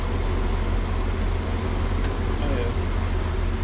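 Steady low rumble of a stationary train standing at a platform with its doors open, its engine and equipment running, with faint voices in the background.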